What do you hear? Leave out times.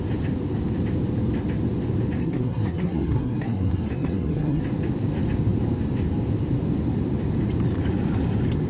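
Steady low roar of an airliner cabin on final approach: jet engines and rushing airflow heard from a window seat, with the flaps extended.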